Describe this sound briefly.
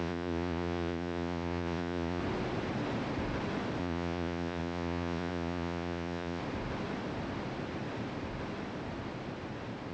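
Barnafoss waterfall's churning whitewater rushing steadily.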